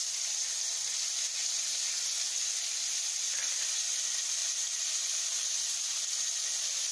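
Chopped tomato, onion paste and spices sizzling steadily in hot mustard oil in a kadai, the frying stage of a curry's masala base.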